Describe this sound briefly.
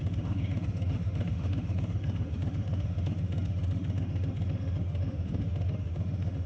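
Harley-Davidson V-twin motorcycle engine running at low speed as the bike rides off, a steady low rumble.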